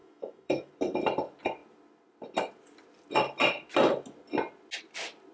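Metal brake disc rotor sliding over the hub's wheel studs and seating on the hub: an irregular run of metallic clinks and taps, the loudest about three to three and a half seconds in.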